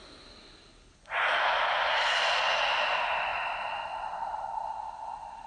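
A long, breathy hiss begins abruptly about a second in and fades slowly over four seconds, ending just before the close.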